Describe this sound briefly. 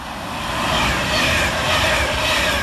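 Class 390 Pendolino electric train passing through at speed.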